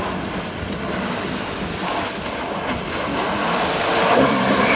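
Jet ski engine running at speed, growing louder near the end as the craft comes closer and carves a turn, with the rushing hiss of its spray.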